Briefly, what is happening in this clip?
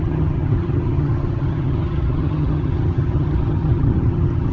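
Road and tyre noise inside the cabin of a Tesla Model X electric SUV cruising on a highway.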